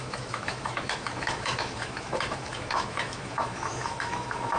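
Metal spoon stirring a wet marinade in a bowl, tapping and scraping against the bowl in quick, irregular clicks.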